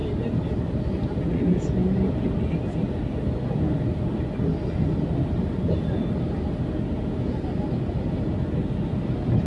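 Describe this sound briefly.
Busy street ambience: a steady low rumble of traffic and idling three-wheeler auto-rickshaws, with crowd voices around.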